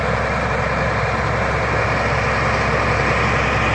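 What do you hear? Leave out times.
Shantui crawler bulldozer's diesel engine running under load as it pushes a blade full of soil, growing steadily louder as the machine comes closer.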